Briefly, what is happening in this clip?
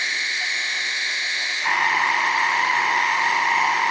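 Compressed-air spray gun spraying paint, a steady hiss with high whistling tones, in several separate takes that cut in abruptly one after another.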